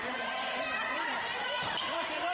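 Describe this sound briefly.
Basketball bouncing on a hardwood court, with voices of players and spectators calling out throughout.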